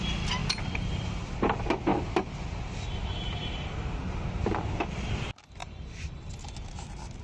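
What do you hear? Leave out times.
Glass goli soda bottles (marble-stoppered Codd-neck bottles) clinking and chinking against each other as they are handled on a soda cart, over steady street traffic.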